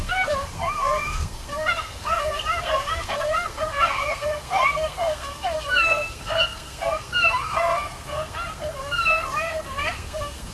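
A pack of beagles baying on a rabbit's track: many short, overlapping hound calls in a steady chorus.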